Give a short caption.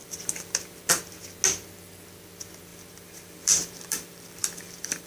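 Scattered light clicks and taps of small metal parts being handled: the bolts of a removed lawn-mower starter motor knocking against its housing as a rubber band is wrapped around them.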